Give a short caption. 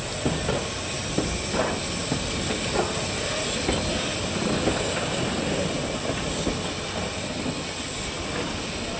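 C11 steam tank locomotive rolling slowly, its wheels and rods giving irregular clanks and clicks over a steady low rumble.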